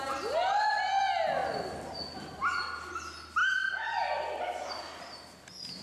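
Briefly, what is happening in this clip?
A small herding-type dog yipping and whining in excitement while running an agility course, in a series of high, bending calls.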